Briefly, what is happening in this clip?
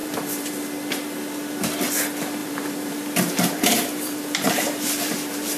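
Desktop printer running with a steady hum, and scattered clicks and paper rustles as a cat paws at a sheet of paper.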